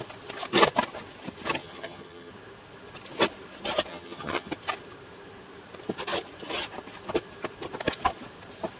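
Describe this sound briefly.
Irregular rustling of cotton fabric and cotton batting being handled and smoothed on a cutting mat, with scattered light taps and knocks as tools are picked up and set down.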